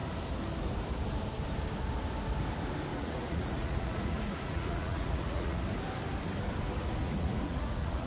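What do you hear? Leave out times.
Waterfalls pouring onto rocks and into pools: a loud, dense, even rush of water. Its texture shifts slightly a couple of times, and faint steady tones sit underneath.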